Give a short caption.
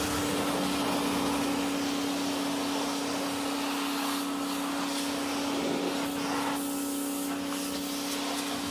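Electric pressure washer motor starting with a rising whine and running steadily under a hiss of water spray.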